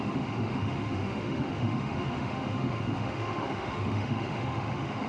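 Train running at speed, heard from on board: a steady rumble and rush of the wheels on the track.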